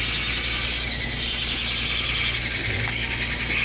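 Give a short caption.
A Parallax Boe-Bot's continuous-rotation wheel servos running as the robot is driven and turned by joystick.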